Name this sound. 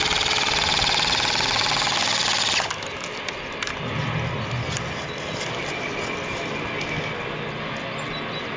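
airsoft gun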